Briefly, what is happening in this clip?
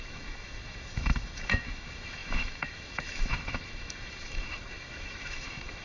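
Steady rush of river water pouring over a low dam weir, with low wind rumble on the microphone.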